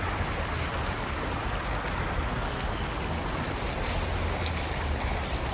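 Steady splashing and trickling of small fountains in a park pool, over a constant low rumble.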